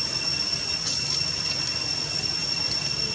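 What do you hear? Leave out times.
Steady high-pitched insect drone, one unbroken tone with a lower companion tone, over a low background rumble.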